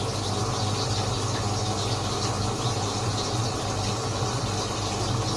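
LG front-loading washing machine on its spin-only program: the drum turns while the drain pump runs, pumping the water out of the load. The hum and rush of water are steady.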